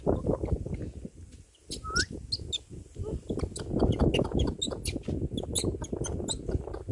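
Short, high chirps and squeaks from an infant crab-eating macaque, with one rising squeal about two seconds in, over uneven low rumbling noise.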